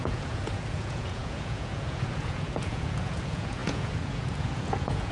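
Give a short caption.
Rain falling steadily through tree foliage.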